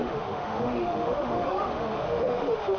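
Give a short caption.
Indistinct chatter of many people talking at once, with the steady low rumble of model trains running on the layout beneath it.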